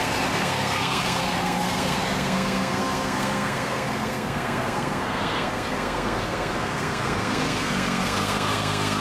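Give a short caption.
Boeing 777 jet engines running on the ground, a steady whine of several tones with a faint rumble.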